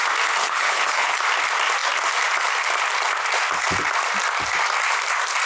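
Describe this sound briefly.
Audience applauding steadily, dense clapping from many hands that begins just before and thins out right after.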